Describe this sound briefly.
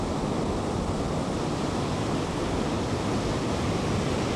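Ocean surf breaking on a beach.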